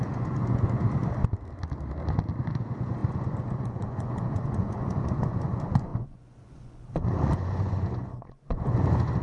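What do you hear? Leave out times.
Model train running along its track, heard from a camera riding on board: a steady rumble of wheels and motor with clicks at the rail joints. The running sound drops away briefly several times.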